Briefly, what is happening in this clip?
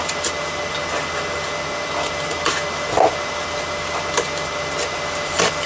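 Small scissors snipping tabs off red cardstock in a few sharp separate clicks.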